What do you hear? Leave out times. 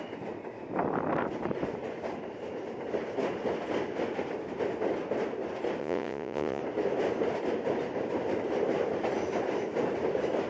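An R160-series subway train passes close by on elevated steel track: a loud steady rumble of wheels on rail with rapid clicking of the rail joints.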